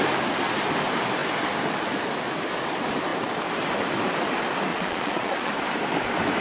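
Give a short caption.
Ocean surf washing in steadily.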